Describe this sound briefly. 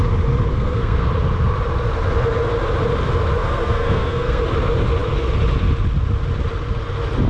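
Bicycle rolling along a paved road: a continuous rumble of tyres and wind buffeting the microphone, with a faint steady hum over it.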